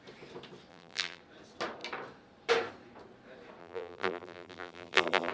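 Foosball table knocks and clatters: half a dozen sharp hits of the ball and metal rods against the table, the loudest about two and a half seconds in and a longer rattling clatter near the end.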